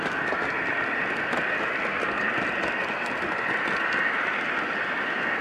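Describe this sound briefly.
O-scale three-rail model train running along the track: a steady whirr of motor, gears and wheels close by, with a whine that drifts slowly up and down in pitch.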